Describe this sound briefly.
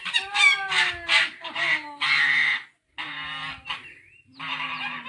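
Domestic goose honking again and again, in calls that bend up and down in pitch, with a few short pauses between them.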